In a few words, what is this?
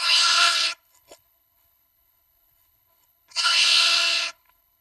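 sheep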